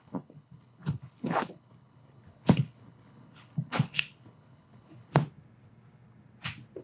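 Toe and forefoot joints popping during a chiropractic adjustment, in a string of short, sharp cracks and clicks about a second apart, one of them a single crisp pop a little past the middle.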